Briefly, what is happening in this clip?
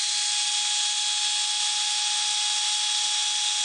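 GERIMA SMA 40-P portable edge beveler milling a notch in the edge of a steel plate.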